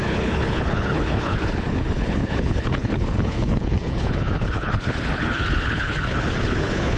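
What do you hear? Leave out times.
Sodi SR4 390cc kart's four-stroke engine running hard, its pitch rising and falling as the kart accelerates and slows through the lap, over heavy wind and road noise.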